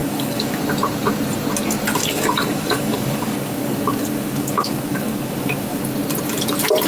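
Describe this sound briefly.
Thin stream from a bathroom sink tap splashing onto cupped wet hands and a bathing lovebird, with many scattered small drips and splashes.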